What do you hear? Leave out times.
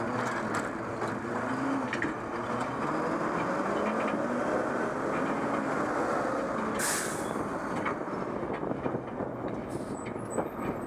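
Diesel engine of a McNeilus automated side-loader garbage truck running and speeding up and slowing again as the hydraulic arm reaches out, grips, lifts and dumps a cart, with metal clanks from the arm and cart.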